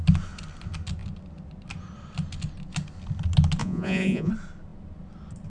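Typing on a computer keyboard: quick, irregular key clicks in short runs.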